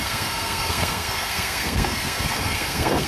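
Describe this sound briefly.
Wind buffeting the microphone, an uneven low rumble, over a faint steady hiss, with a few dull knocks.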